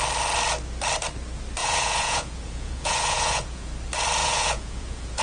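Beaulieu 4008 ZM II Super 8 camera's motor running in short bursts, starting and stopping about once a second, six times or so. It is wired to a normally closed momentary switch, so it runs when the button is let go and stops each time the button is pressed.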